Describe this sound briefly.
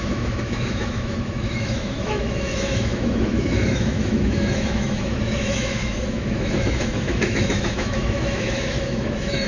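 Double-stack intermodal freight cars rolling past: a steady, loud rumble and clatter of steel wheels on rail, with a steady tone held above it throughout.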